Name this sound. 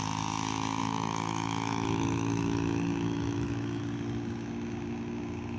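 boat engine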